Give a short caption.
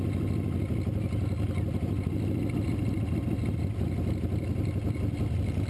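Motorcycle engine running steadily at low parade speed, a continuous low throb with no revving, picked up by a camera mounted on the bike itself.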